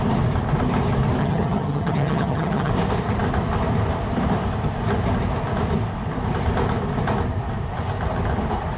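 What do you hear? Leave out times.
Enshu Railway electric train running at speed, heard from inside the front car: a steady low rumble of wheels on rail with irregular clacks over rail joints.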